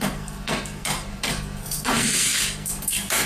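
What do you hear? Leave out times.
Grooming scissors snipping the fur around a Pomeranian's front paw.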